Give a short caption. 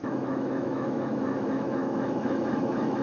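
Radio-controlled scale crawler trucks running on a dirt trail, a steady mechanical hum from the drivetrain.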